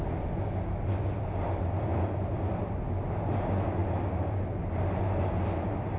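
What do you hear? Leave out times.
Interior of a Toronto Rocket subway car running through the tunnel: a continuous rumble of wheels on rail with a steady low hum.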